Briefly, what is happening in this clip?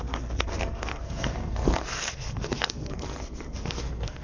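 Irregular crackling and scraping of fabric rubbing on the phone's microphone, over the steady low rumble of a Long Island Rail Road train car in motion.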